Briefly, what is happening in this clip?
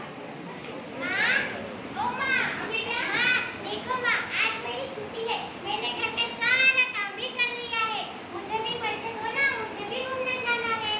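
High-pitched raised voices of young women speaking and calling out, at times several overlapping.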